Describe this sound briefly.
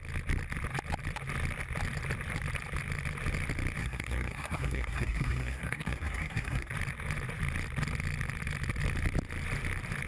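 Ski running fast through loose snow, heard from a camera clamped at the binding.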